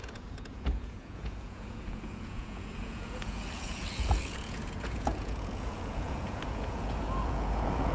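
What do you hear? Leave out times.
Mountain bike riding sound picked up by a bike-mounted or helmet-mounted action camera: tyre rumble and wind rush that swell and fade with speed.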